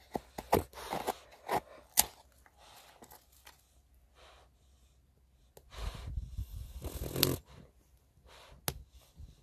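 Dry sticks being handled and laid onto a small campfire: scattered sharp clicks and snaps of wood, with a stretch of rustling and scraping about five and a half seconds in.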